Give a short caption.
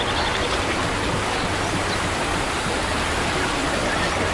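River water flowing steadily, an even rushing sound.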